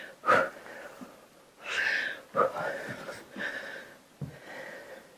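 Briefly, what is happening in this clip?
A woman breathing hard during a jumping-jack and lunge workout.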